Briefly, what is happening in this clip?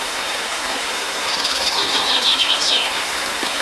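Mountain stream rushing over rocks: a steady hiss of running water.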